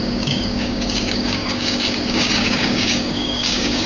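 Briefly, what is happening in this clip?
Wooden chopsticks clicking and scraping against a plastic colander and fried potato strips as they are turned and picked out: light, scattered clicks.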